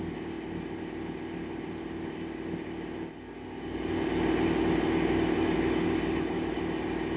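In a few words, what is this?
machine hum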